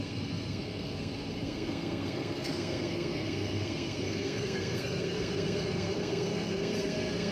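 Steady mechanical drone with a low hum, from the hydraulic wheelset press running.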